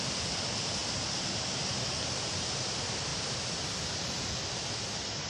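Steady rush of storm floodwater cascading down a hillside and over a stone retaining wall onto the street.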